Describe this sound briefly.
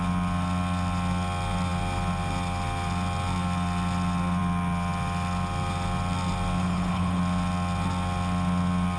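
Electric motor and propeller of a HobbyZone Super Cub RC plane, heard from a camera on the airframe, running steadily under power in flight.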